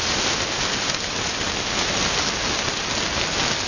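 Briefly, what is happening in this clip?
Pork shank chops frying in a hot, lightly oiled nonstick pan over medium-high heat: a steady, dense sizzle with small crackling pops.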